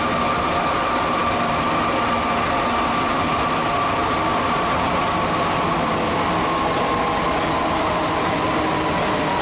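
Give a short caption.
Santiago Metro Line 2 rubber-tyred train running between stations, heard from inside the car: a steady rolling rumble with a traction-motor whine.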